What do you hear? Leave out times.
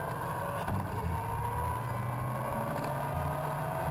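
Motorcycle engine pulling under way, its pitch rising slowly as the bike gathers speed, over a steady low rumble.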